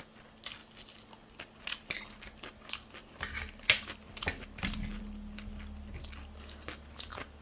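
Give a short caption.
Close-up chewing of a mouthful of chow mein noodles, with many short, sharp wet mouth clicks and smacks.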